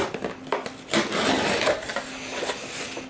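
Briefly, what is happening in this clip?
A cardboard shipping box being opened by hand: packing tape slit with a blade, flaps pulled open and cardboard handled, making scattered clicks and rustling scrapes. A faint steady hum runs underneath.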